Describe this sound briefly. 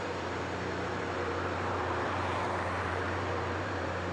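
Rail grinding train passing: a steady low drone from its diesel engines under a broad rasping hiss from the grinding stones on the rails.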